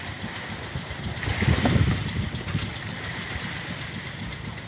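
Boat engine idling steadily with a fast low pulsing, with wind and water noise over it. A louder dull thump comes about two seconds in.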